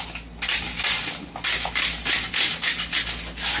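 Airsoft BBs being loaded into a gas blowback pistol magazine, with its follower spring pulled back: a run of irregular small plastic clicks and rattles, a few each second.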